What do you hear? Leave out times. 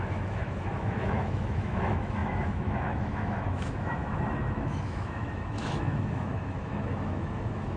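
Steady low drone of vehicle engines in a truck yard.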